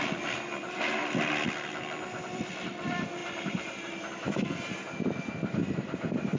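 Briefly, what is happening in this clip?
KDS Agile 7.2 radio-controlled helicopter flying overhead.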